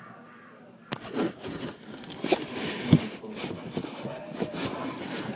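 A phone knocked about and scraped against the cardboard of a box as a cat paws and bats at it: from about half a second in, a run of sharp knocks with rustling, scratching noise between them.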